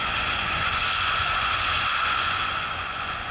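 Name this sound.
wind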